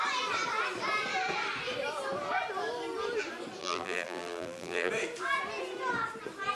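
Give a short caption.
A group of young children chattering and calling out over one another, many high voices at once without a break.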